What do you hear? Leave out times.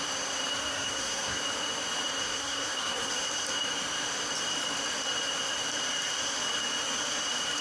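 Steady insect drone: a continuous high-pitched whine with a fainter lower buzz underneath.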